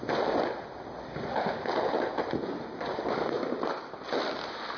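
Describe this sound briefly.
Fireworks going off: many sharp bangs, with bursts of crackling between them, irregularly throughout.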